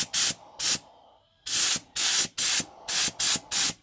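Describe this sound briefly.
Spray paint hissing out of the nozzle in about a dozen short squirts, grouped in three runs, as a hanging metal part is coated.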